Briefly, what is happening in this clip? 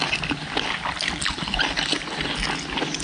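People chewing fried banded bullfrog, with frequent small sharp crunches of crisp skin and bone.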